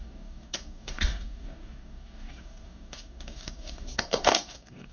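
Scattered clicks and light taps of chopsticks against tableware while eating, with the loudest little cluster of clicks about four seconds in.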